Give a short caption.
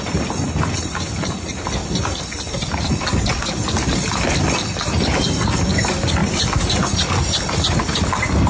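A harnessed mare's hooves clip-clopping at a walk on a street of packed earth as she pulls a cart. There is a steady low rumble under the hoofbeats.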